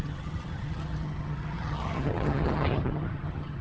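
Road and engine noise of a Volvo XC90 heard from inside its cabin while driving: a steady low rumble, with a rush of noise that swells about two seconds in and fades by about three.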